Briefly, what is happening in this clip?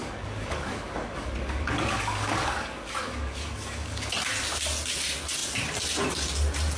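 Water poured from a bowl over a person's head and body, splashing in several bursts.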